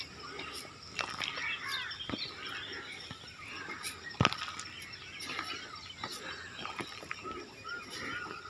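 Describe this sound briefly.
Small birds chirping and calling faintly and continuously in short quick twittering notes.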